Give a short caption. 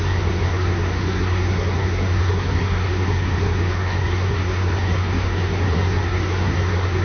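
Isuzu fire truck's diesel engine idling steadily with a low hum.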